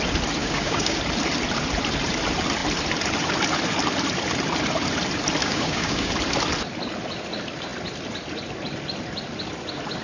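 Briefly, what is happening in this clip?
Water running steadily, like a stream trickling and pouring over stones.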